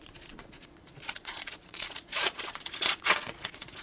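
Trading card pack wrapper being torn open and crumpled, crinkling in a run of sharp crackles that start about a second in and are loudest toward the middle and near the end.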